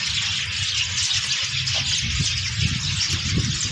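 Steady outdoor background noise with an even hiss and irregular low rumbles.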